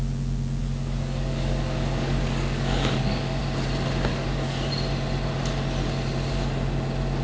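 Steady low hum with hiss and a few faint ticks, the background noise of an old film soundtrack copy.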